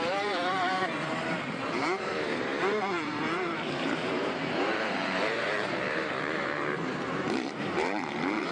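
Motocross bike engines revving, their pitch repeatedly rising and falling as the riders work the throttle around the dirt track. There are a few sharp knocks about a second before the end.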